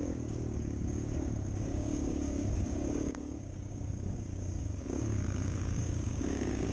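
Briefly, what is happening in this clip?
Suzuki DR 400 dual-sport motorcycle's single-cylinder four-stroke engine running under way, its pitch rising and falling with the throttle, and dropping sharply a few times where the throttle is shut or a gear is changed.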